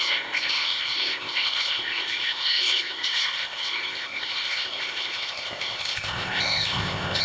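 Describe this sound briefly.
Excited greyhounds squealing and yelping over and over as they strain at their leashes before a hare course.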